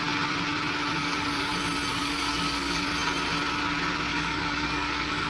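Global HBS-250D meat band saw running steadily, its blade slicing through a bone-in pork hind leg, with a steady motor hum. A thin high whine joins about a second in.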